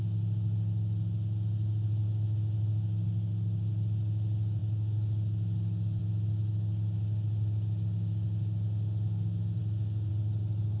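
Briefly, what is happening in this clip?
Gyrocopter's engine and pusher propeller droning steadily in cruise flight.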